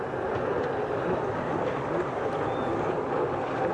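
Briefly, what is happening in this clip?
Engines of several racing jet skis running at speed together, heard as a steady drone.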